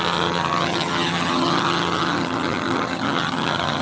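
Dirt bike engine at high revs as the bike charges up a steep hill climb. The revs hold steady at first, then rise and fall unevenly in the second half as the bike bounces up the rough slope.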